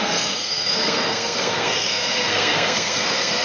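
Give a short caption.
Berlin S-Bahn electric train.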